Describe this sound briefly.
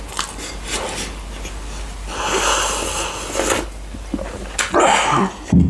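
Close-miked mouth sounds of a person eating and drinking.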